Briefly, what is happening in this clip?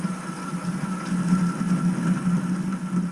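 Metal lathe running steadily with an aluminium cylinder block spinning in the chuck while a boring bar cuts the bore.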